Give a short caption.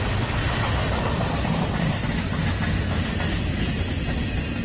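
Freight train cars rolling past close by: a steady loud rumble of steel wheels on rail with clicking and clatter from the wheels and couplers.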